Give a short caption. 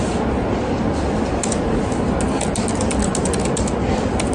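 Typing on a laptop keyboard.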